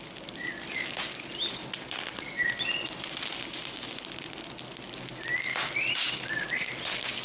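Small birds chirping in short calls that glide up and down, over a dense run of sharp crackles and clicks. It fades in at the start and stops about a second before the end.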